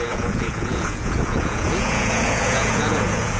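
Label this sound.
road traffic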